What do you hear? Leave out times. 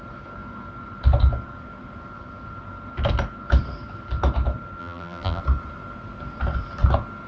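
Computer keyboard being typed slowly: about a dozen short key clicks at uneven intervals, with a faint steady high whine underneath.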